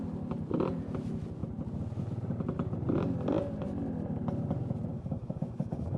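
Motorcycle engine revving as the bike pulls away uphill, the revs rising in several short surges.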